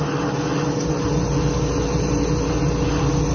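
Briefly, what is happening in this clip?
Airbrush spraying thinned lacquer paint: a steady hiss of air, with a constant hum underneath.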